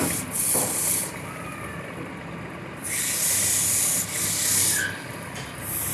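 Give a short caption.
Woodturning lathe with a tool rubbing against the spinning wood: a steady hiss that breaks off and changes abruptly several times.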